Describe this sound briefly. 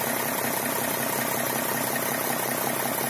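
Tata 1613 truck's six-cylinder diesel engine idling steadily with its tappet cover off, just after being started. The freshly adjusted valve gear runs without tappet clatter.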